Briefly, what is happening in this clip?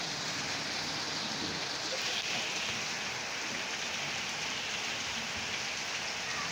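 Heavy rain pouring down steadily on the bare earth of a yard, a dense even hiss of rain.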